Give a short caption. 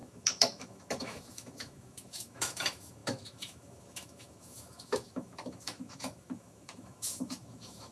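Wooden bed slats being handled and knocked against each other and the frame, a scatter of light clacks and clicks.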